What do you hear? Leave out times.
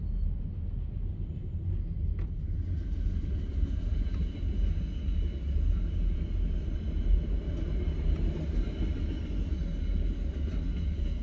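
Container freight train's wagons rolling past in a steady low rumble, with faint high steady tones above it. Heard from inside a vehicle's cabin through the windscreen.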